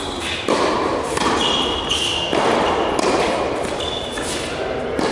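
Tennis ball being struck by a racket and bouncing on an indoor hard court during a rally: sharp hits and bounces about once a second, with short high squeaks of sneakers on the court surface, in a reverberant tennis hall.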